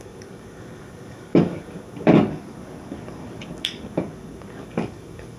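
Steel snap ring pliers being handled and set down on a table: a few scattered knocks and light metal clicks, the sharpest about three and a half seconds in.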